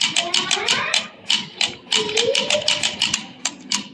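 Rapid, uneven run of sharp clicks, about six to eight a second, with short breaks about a second and two seconds in, thinning out near the end.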